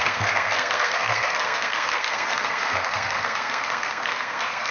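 Audience applauding, a steady crowd of many hands clapping that fades slightly near the end.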